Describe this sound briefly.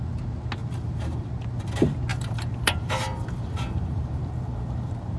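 Scattered light clicks and rattles of a new brake pad wear sensor and its wire being clipped in and routed along a BMW rear brake caliper by a gloved hand, over a steady low hum.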